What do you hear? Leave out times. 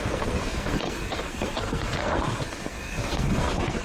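Mountain bike rattling over a rough dirt trail, with tyre noise and a steady string of clicks and knocks from the bike.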